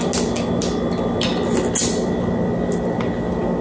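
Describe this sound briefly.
Wet, squishy eating sounds close to the microphone: chewing and sucking on sauced shrimp and rice, with a few short sharp smacks.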